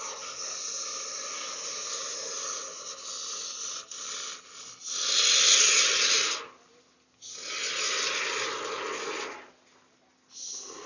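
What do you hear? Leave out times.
Scratchy rustling and scraping of coarse rodent excluder mesh being stuffed by hand into the gap around a pipe penetration.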